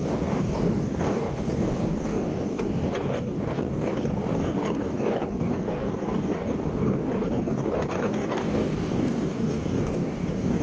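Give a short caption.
Steady wind rush on the microphone and road rumble from a vehicle travelling at speed along a highway.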